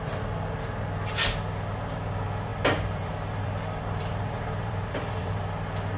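Two sharp knocks about a second and a half apart over a steady low hum.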